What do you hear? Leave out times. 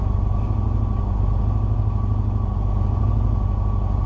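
Motorcycle engines idling steadily: a low rumble with a constant high whine over it that does not change.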